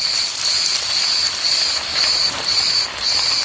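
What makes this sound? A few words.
frying fish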